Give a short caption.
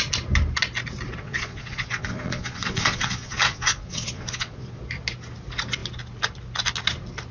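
Small plastic clicks and taps from a Microsoft IntelliMouse Optical's shell and internal parts being handled and pried during disassembly, coming irregularly, a few of them sharper.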